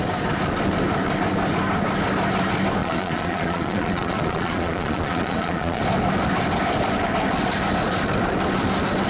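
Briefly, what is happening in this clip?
Diesel-hauled train, most likely behind an Alco WDM3A locomotive, rolling slowly out past a platform as heard from an open coach door.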